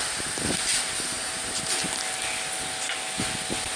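A few light knocks and clicks of hands and tools handling a motorcycle's rear shock absorber and its mounting, the sharpest about a second in, over a steady background hiss.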